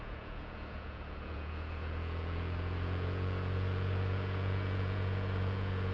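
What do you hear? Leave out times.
Honda Click i scooter's single-cylinder engine running under way.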